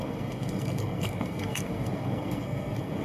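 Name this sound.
XLR connector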